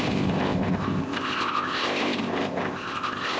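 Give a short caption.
Film soundtrack of an artillery bombardment: continuous rumbling shellfire.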